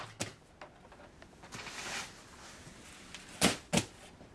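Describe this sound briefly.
Rifle shots from the firing lanes, each a sharp crack with a long echoing decay off the rock of the underground range.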